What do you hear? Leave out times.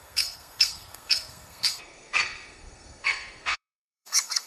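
Great spotted woodpeckers calling.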